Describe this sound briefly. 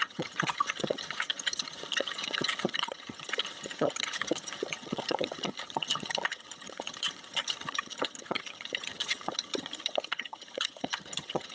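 Underwater crackling of a tropical coral reef: a dense, irregular stream of sharp clicks, the snapping of shrimp among the corals.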